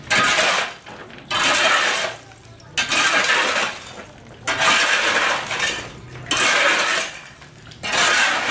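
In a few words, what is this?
shovel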